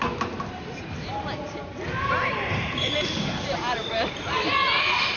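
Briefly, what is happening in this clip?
Basketball game sounds in a gym: a ball bouncing on the hardwood court among players' and spectators' voices, with the echo of a large hall.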